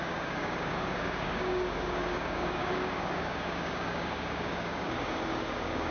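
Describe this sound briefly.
Steady, loud vehicle noise: an even rushing hum with no rhythm, and a faint steady tone that comes and goes.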